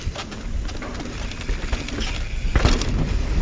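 Mountain bike ridden on a dirt trail, heard from a camera on the rider: wind buffeting the microphone in a steady low rumble, tyre and frame rattle with scattered clicks, and a hard knock about two and a half seconds in.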